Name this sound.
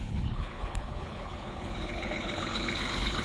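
truck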